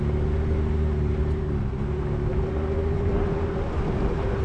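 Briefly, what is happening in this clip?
Off-road 4x4 driving a dirt track, with heavy wind noise buffeting the side-mounted microphone.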